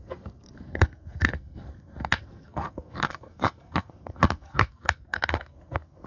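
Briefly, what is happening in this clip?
Chalk crunching as a person bites off pieces and chews them.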